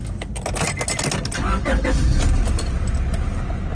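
Car keys jangling and clicking in the ignition during the first second or so, then the low steady running of a 1999 Honda Accord SiR wagon's DOHC VTEC four-cylinder engine as it is started and settles to idle.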